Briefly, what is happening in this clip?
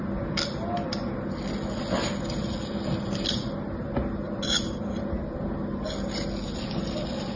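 Utility knife blade scraping and slicing through kinetic sand packed in a plastic cookie-cutter mould: a series of short, irregular scraping strokes. A steady low hum runs underneath.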